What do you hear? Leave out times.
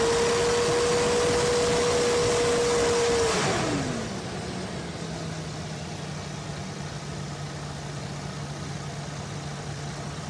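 2011 MaxxForce 13 inline-six diesel engine running at idle.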